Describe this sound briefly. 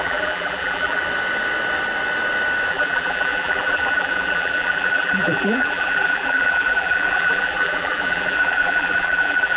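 Handheld embossing heat tool running steadily, blowing hot air to melt gold embossing powder on a stamped paper label: an even fan rush with a thin steady whine.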